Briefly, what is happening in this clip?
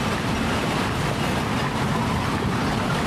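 Strong, steady wind blowing hard, with a faint wavering whistle now and then.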